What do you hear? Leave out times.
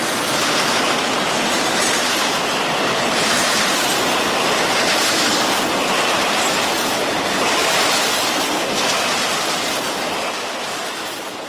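Freight train cars rolling past close by: steel wheels clacking over the rail joints under double-stack intermodal cars.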